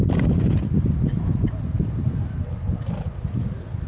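A horse rolling and lying in arena sand: low, irregular scuffing and rubbing of its body on the ground, loudest in the first second and then fading. Faint bird chirps sound twice.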